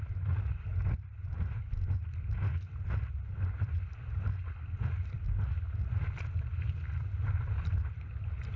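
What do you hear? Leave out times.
Seawater sloshing and splashing against a paddling surfboard and the action camera on its nose, with a constant low rumble and frequent sharp splashes.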